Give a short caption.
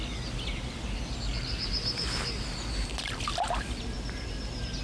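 Riverside ambience.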